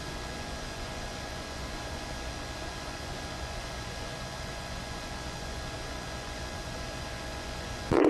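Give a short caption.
Two-way radio channel.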